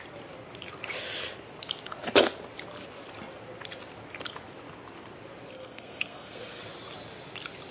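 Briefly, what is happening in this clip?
Close-miked chewing and wet mouth sounds of someone eating rice with fish curry, with soft squelches from fingers mixing rice into the curry and many small clicks.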